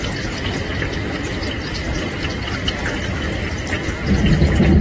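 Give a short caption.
Steady rain dripping and pattering.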